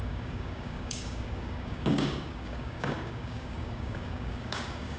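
Packing tape on a cardboard shipping box being cut and torn open: a few short rasping scrapes, with a louder thump of the box about two seconds in, over a steady low hum.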